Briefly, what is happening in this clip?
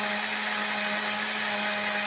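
High-powered countertop blender running at a steady high speed, whirling a thin, fully liquid green smoothie.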